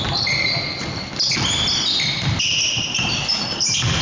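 Basketball shoes squeaking on the court during live play: many short, high squeaks at shifting pitches, overlapping one another, over dull thuds of the bouncing ball.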